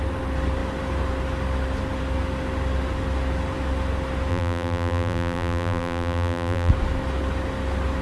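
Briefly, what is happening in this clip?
Steady low hum and light hiss of background room or recording noise, with a faint constant tone.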